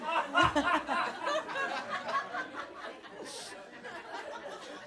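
Audience laughing and chuckling, the laughter dying down over a few seconds.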